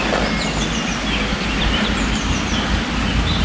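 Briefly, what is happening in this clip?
Small birds chirping and trilling in short, repeated phrases, with a few sharp ticks among them.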